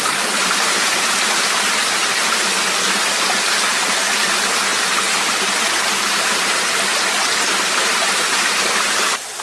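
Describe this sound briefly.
Steady rushing of a tall waterfall.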